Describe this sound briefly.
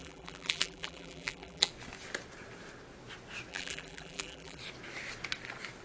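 Clear plastic page sleeves crinkling and crackling as they are handled and turned.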